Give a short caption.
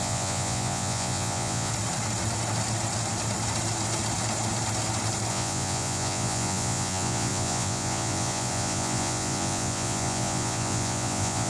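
Claas Mercator 60 combine harvester running at steady working speed while cutting wheat: a constant engine hum with the even whirring of the header and threshing machinery.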